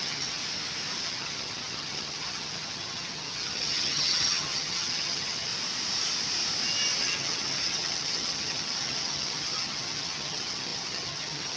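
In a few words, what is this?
ocean waves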